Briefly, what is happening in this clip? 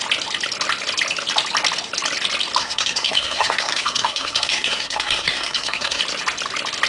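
Stream of water falling and splashing steadily onto a small homemade water turbine, with a dense patter of drips. The water is spinning the turbine, which is generating a small voltage.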